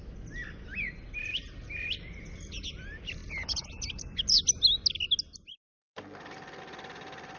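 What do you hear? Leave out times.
Birds chirping and singing, with many short calls overlapping over a low background rumble.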